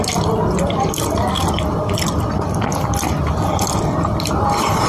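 Close-miked chewing of a mouthful of rice and fish curry, with many short wet mouth clicks and smacks.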